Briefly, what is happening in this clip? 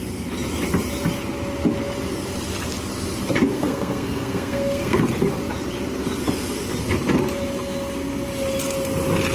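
Kobelco SK210HD hydraulic excavator working: its diesel engine runs steadily under a steady high whine, while stones and gravel knock and clatter irregularly as the bucket digs and dumps.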